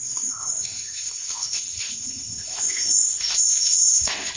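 A steady high-pitched drone with a cluster of shrill chirps about three to four seconds in, from a small animal or bird, over faint distant voices.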